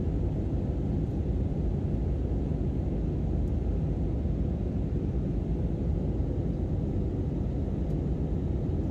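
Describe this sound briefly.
Steady engine and airflow noise inside a jet airliner's cabin during the climb after takeoff, a deep even rush with no changes.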